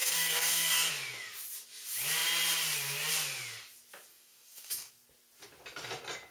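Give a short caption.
Small lightweight electric palm sander with a stick-on disc, sanding the tip of a bow limb.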